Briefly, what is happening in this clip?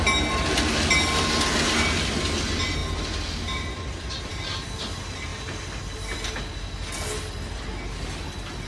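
Diesel locomotive 2198 sounding its chime air horn for a grade crossing.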